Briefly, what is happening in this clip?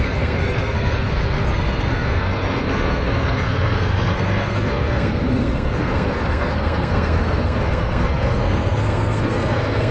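A steady, loud truck-like engine drone with a low hum, running unbroken throughout.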